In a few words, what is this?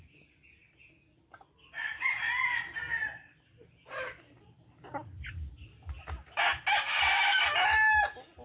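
rooster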